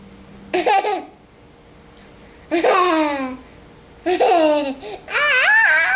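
A baby's high-pitched laughs and squeals: four short bursts, most sliding down in pitch, the last one longer and wavering up and down.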